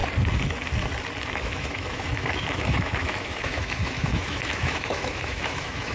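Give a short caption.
Mountain bike tyres rolling over a loose gravel dirt road: a steady crackling crunch with scattered small clicks and a low, uneven rumble of wind on the microphone.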